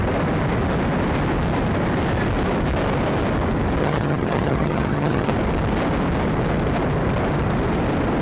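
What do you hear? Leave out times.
Steady rush of wind buffeting the microphone of a camera travelling along a road, with engine and road noise from traffic underneath.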